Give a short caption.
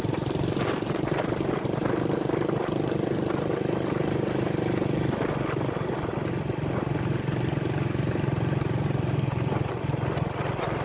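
Motorcycle engine running as the bike rides along, heard from the rider's seat with road and wind noise. The engine note shifts in pitch a few times.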